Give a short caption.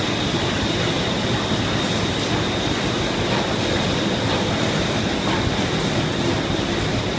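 Film laminating machine running steadily in production: a continuous mechanical din with a steady high whine over it.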